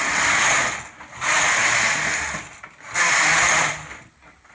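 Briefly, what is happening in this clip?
Knitting machine being worked.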